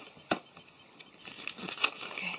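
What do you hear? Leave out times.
A cardboard model-kit box and its clear plastic parts tray being handled, giving scattered clicks, taps and scrapes.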